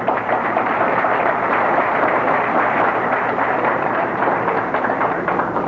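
Audience applauding: dense clapping from many hands, thinning out near the end.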